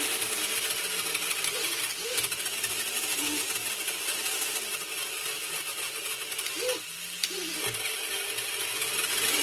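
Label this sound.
RC car motor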